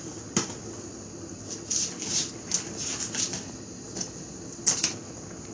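Plastic dry cat food bag crinkling and rustling in short, irregular bursts as a cat pushes its head into it, loudest about two seconds in and again near the end.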